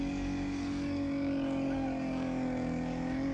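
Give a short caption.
Car engine held at high revs through a burnout, heard from inside the cabin. The pitch stays nearly level, with several brief dips as the throttle is eased and picked up again, over the hiss of spinning tyres.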